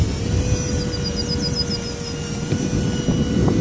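Distant whine of the 30mm electric ducted fan on a tiny foam RC BAe Hawk jet in flight, a thin steady tone that shifts slightly in pitch. Wind rumbles on the microphone underneath.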